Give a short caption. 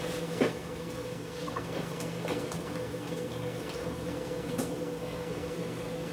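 A steady mechanical hum from a kitchen appliance.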